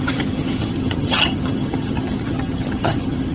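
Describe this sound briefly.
Hands handling a GoPro's zippered carrying case and its accessories: scattered clicks and rustles and the zip being opened.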